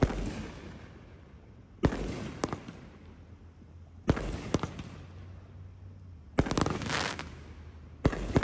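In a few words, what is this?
fireworks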